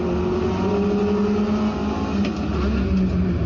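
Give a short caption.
Subaru WRX STI race car's turbocharged flat-four engine, heard from inside the cabin at racing speed. It climbs in pitch again and again as it accelerates, each climb broken off by a gear change. The revs drop off while braking for corners.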